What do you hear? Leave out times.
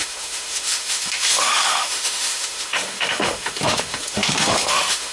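Metal clanks, knocks and scraping as a Honda Big Red 700's engine is lifted and shifted against its frame during removal: a scattered string of sharp knocks with short scrapes in between.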